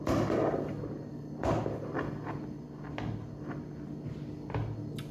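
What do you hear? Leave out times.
Kitchen scissors cutting pizza over a metal baking tray.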